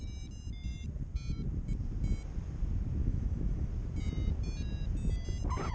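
Paragliding variometer beeping in quick runs of short high tones of shifting pitch, in two spells, over a steady rush of wind on the microphone. Beeping like this is the vario's climb signal: the glider is rising in lift.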